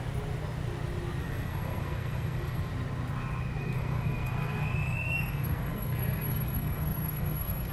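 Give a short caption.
Street traffic from cars and motor scooters on the road alongside: a steady rumble of engines and tyres.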